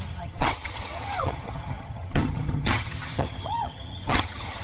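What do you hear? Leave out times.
Aerial fireworks bursting.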